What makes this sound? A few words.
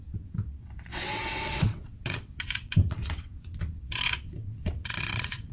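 electric screwdriver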